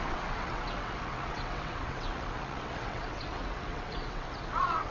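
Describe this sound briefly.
A JR Kyushu KiHa 125 diesel railcar approaching in the distance: a faint, steady low engine rumble. Small birds chirp a few times over it.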